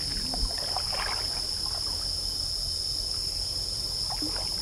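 Steady high-pitched drone of forest insects, over a low rush of river water, with a few faint short sounds scattered through.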